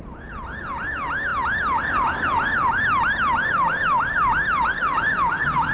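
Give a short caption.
An emergency-vehicle siren on a fast yelp.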